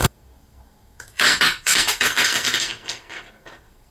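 A short sharp hit, then about a second later a loud crunching crack that breaks up and fades over about a second and a half: two plastic pen barrels snapping in half under a hand chop.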